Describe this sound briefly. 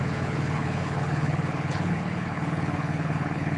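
A truck engine running steadily.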